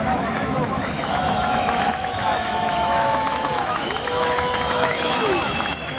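Arena crowd at a boxing match, a steady noise of many voices with a few long, drawn-out shouts standing out above it.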